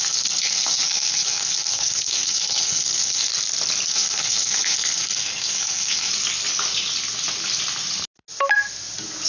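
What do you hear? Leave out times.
Batter-coated soya chunks deep-frying in hot oil in a wok.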